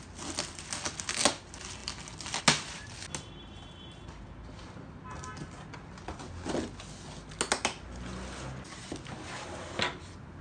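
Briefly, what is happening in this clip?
Bubble wrap and plastic packaging crinkling and tearing as they are pulled off by hand.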